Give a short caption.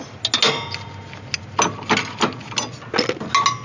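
Irregular metallic clicks, clinks and knocks of hand tools, bolts and steel mounting brackets being taken off the top of an excavator's radiator.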